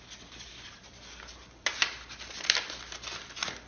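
Paper banknotes and a paper envelope being handled: soft rustling with a few sharper crinkles in the second half.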